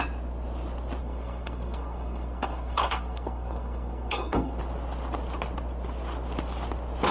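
Several sharp metallic clinks and knocks as camping gear is handled and unfastened on a metal roof rack, the loudest one near the end.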